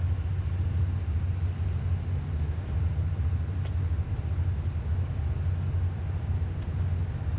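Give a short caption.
A steady low rumble with a faint, high, steady tone above it.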